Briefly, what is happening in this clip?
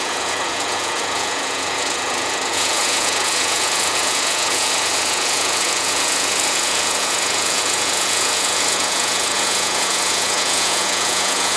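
Film projector running: a steady mechanical clatter of the film transport over a constant low hum.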